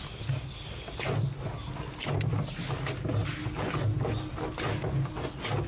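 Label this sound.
dough kneading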